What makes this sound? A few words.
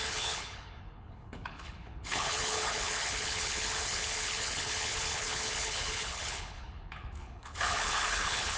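power tool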